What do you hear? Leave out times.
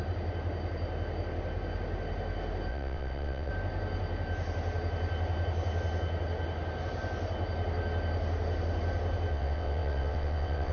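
EMD GP30 diesel-electric locomotive (Western Maryland 501) idling at close range with a loud, steady deep engine rumble. A faint, constant high whine sits over it.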